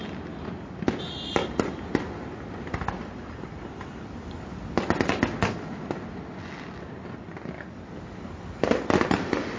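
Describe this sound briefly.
Fireworks display.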